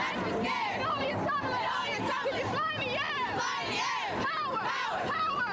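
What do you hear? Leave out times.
A cheerleading squad screaming and shouting together in a tight group, many high voices overlapping loudly without a break.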